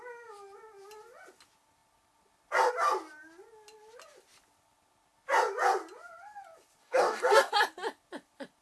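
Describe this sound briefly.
A man imitating a dog.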